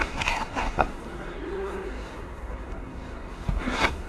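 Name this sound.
cleaver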